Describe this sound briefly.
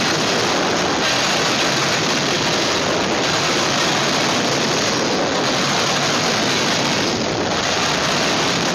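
Freight cars rolling past close by.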